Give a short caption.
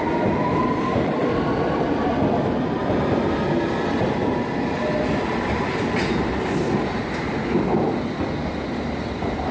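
London Underground S Stock train running along the platform.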